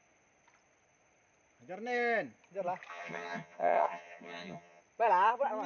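A man's voice calling out loudly several times, starting about two seconds in, over faint steady background noise.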